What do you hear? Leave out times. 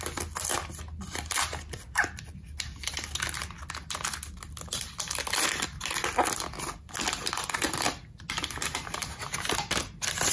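Baseball card pack wrapper being torn open and crinkled: a run of short, sharp crackling tears.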